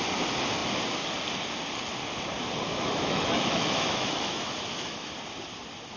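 Sea surf: small waves breaking and washing up a sandy beach, swelling a little past halfway and easing off near the end.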